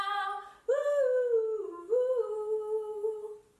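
A woman's voice singing wordless held notes: one long steady note, a short break about half a second in, then a phrase of long notes that dips down and climbs back up before it stops shortly before the end. There are no instruments under it.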